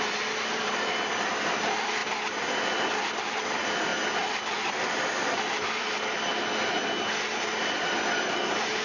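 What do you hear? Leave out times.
Hoover Floormate hard-floor washer running steadily as it scrubs and sucks up water over a tile floor: a constant motor-and-suction rush with a steady high whine.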